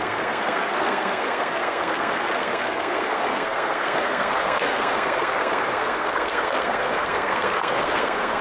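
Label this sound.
river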